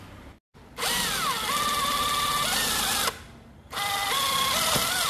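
Handheld power drill run in two bursts of about two seconds and a second and a half, its motor whine sliding up and down in pitch as the speed changes.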